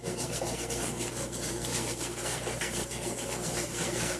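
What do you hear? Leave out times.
Shaving brush bristles rubbing lather into a thick beard in quick strokes: a faint, continuous scratchy brushing.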